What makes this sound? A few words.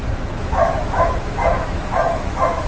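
dog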